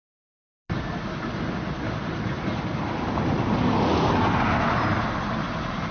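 Silence for about a second, then road noise: a car passes close by, its tyre and engine noise swelling to a peak midway and easing off as it drives away.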